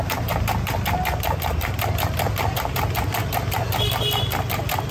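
Spoon beating eggs in a small stainless-steel mug, clinking against the metal in a fast, even rhythm of about seven strikes a second, over a steady low hum.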